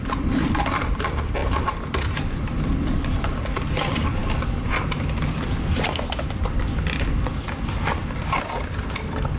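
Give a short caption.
Handling noise from a battery maintainer and its clamp cables being unpacked: irregular clicks, taps and rustling of plastic and cardboard, over a steady low rumble.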